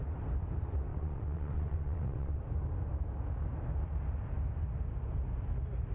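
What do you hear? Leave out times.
Jet engines of a Boeing 737-800 airliner rumbling steadily as it climbs away after takeoff. The sound is a deep, even rumble.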